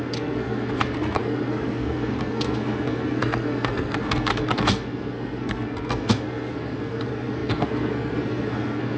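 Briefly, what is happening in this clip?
Typing on a mechanical keyboard: a continuous run of sharp key clicks at an uneven typing rate, over a steady low hum.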